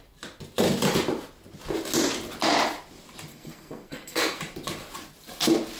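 Cardboard shipping box being cut and torn open with scissors: short, irregular bursts of cardboard scraping, crinkling and tape ripping.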